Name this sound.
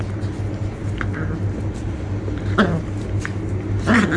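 puppy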